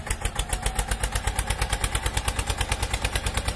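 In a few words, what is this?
engine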